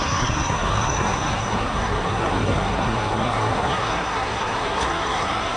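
Steady outdoor background rumble, with a faint thin high tone during the first couple of seconds.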